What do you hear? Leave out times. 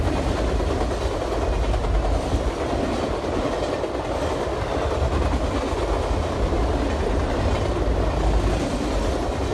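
Triple Crown RoadRailer train, highway trailers on rail bogies, rolling past with a steady low rumble and wheels clicking over rail joints.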